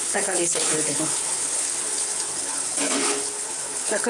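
Onions and green chillies sizzling in oil in an aluminium pot as chopped tomatoes are tipped in and stirred with a metal spoon. A louder, short rush of sizzling and scraping comes about three seconds in.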